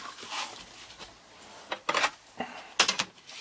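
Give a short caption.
Leather and a steel rule being handled and set down on a plastic cutting board: an uneven string of knocks and light clatters with rustling between them.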